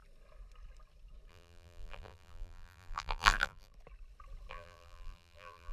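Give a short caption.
Water heard through an underwater camera while snorkeling.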